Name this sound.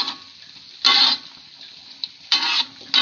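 spatula in wok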